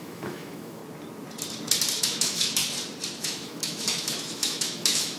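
A dog and a cat play-fighting on a hardwood floor: a quick run of short, scratchy scuffling sounds, about four or five a second, starting about one and a half seconds in.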